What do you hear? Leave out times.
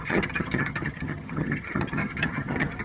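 Underwater sound picked up through a GoPro's waterproof housing on a crab trap on the seabed: a steady muffled wash of water noise dotted with many irregular clicks and crackles.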